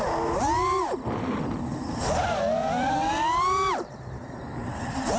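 Brushless motors and props of an FPV freestyle quad (T-Motor Veloce 2306.5 1950kv, Gemfan props) heard from the onboard camera, their whine swooping up and down with the throttle. The pitch climbs steadily from about one and a half to three and a half seconds in, cuts off abruptly as the throttle is chopped, then surges up again near the end, over wind rush on the microphone.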